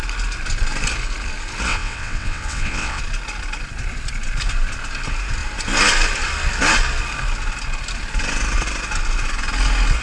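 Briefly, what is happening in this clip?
Enduro dirt bike engine running under a rider's helmet camera, with a steady low rumble throughout.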